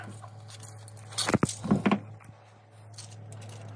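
Aluminium foil crinkling under hands handling seasoned fish fillets, with a short burst of loud crackles about one and a half seconds in. A steady low hum runs underneath.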